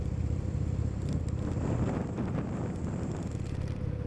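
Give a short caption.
Indian motorcycle's V-twin engine running while riding, its note shifting a few times as the speed changes, with wind buffeting the microphone.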